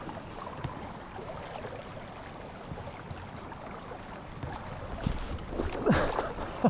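Shallow mountain creek running steadily over rocks. In the last few seconds come several louder splashes as a wader steps through the water.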